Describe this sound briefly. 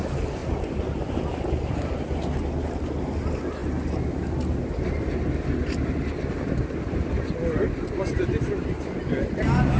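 Moored harbour tour boat's engine running with a steady low hum.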